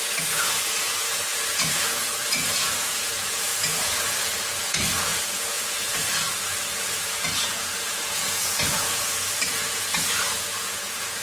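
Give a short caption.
Salmon stir-fry sizzling steadily in a steel wok over a gas flame, with a metal spatula scraping and clattering against the pan in short, irregular strokes as the food is turned.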